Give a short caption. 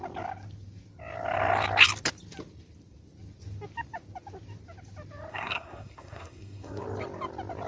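A pack of banded mongooses feeding, giving bursts of chattering calls throughout, with a few louder squabbling outbursts.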